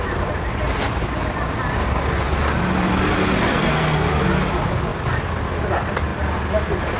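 Steady street noise with a motor vehicle running past about two and a half to four and a half seconds in. A thin plastic produce bag crinkles now and then as fruit is put into it.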